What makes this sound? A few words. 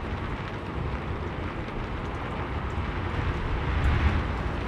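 rain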